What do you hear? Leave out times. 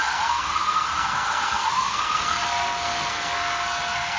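Emergency vehicle siren on an FDNY battalion chief's vehicle responding through traffic: a wail that rises and falls slowly.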